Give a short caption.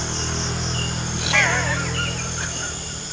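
Night insects such as crickets chirping steadily.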